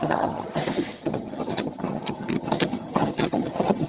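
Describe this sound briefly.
Small metal screws and a tool clicking and rattling against hard plastic dash trim, with scraping and handling noise, as the Torx screws holding the panel under the glove box are undone. There are several sharp clicks.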